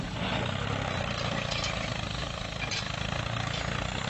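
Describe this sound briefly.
Small model tractor's motor running steadily with a low engine-like hum, as it pulls a cultivator.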